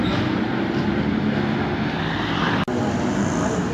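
Street traffic noise: a steady mix of engines and road noise. It drops out briefly about three seconds in, then carries on with a slightly different tone.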